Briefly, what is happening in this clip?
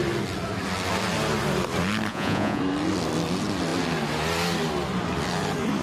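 Motocross bike engines racing on a dirt track, their pitch rising and falling as the riders open and close the throttle and shift.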